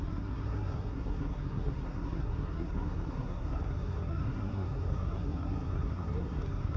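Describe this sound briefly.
Cruiser motorcycle engine running steadily at road speed, heard from the rider's seat with wind rushing over the microphone.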